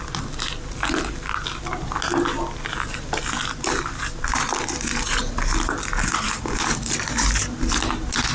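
Wet, sticky homemade slime being squeezed and kneaded by hand against a table top: irregular sticky clicks and crackles. The slime is still wet and clings to the hands.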